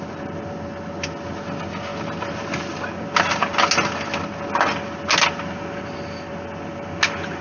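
Plastic bag of shredded cheese crinkling in the hands as it is opened and shaken over the dish: a few short crinkles and clicks around the middle and once more near the end, over a faint steady hum.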